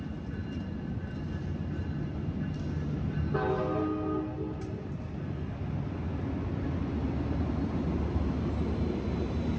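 Amtrak Capitol Corridor push-pull train departing, its Siemens SC-44 Charger diesel locomotive passing close by with a steady low rumble of engine and wheels that grows louder as it goes past. A train horn sounds once, briefly, about three and a half seconds in.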